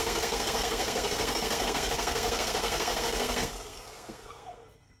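Mercedes CLK 500's M113 V8 being cranked by its starter with a steady pulsing for about four seconds without catching, then winding down with a falling whine. This is a crank-no-start: no fuel pressure is reaching the fuel rail.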